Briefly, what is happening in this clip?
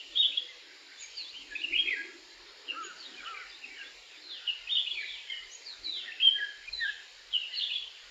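Several songbirds chirping and singing in overlapping phrases, faint and close-packed.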